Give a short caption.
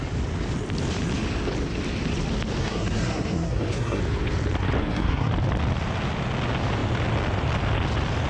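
Heavy wind buffeting and rushing on an onboard microphone as a drift trike runs at speed on a wet road, with the hiss of its wheels on the wet tarmac underneath. No engine is heard.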